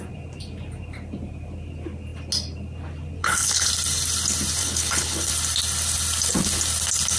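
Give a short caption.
Chopped garlic frying in hot oil in a nonstick wok.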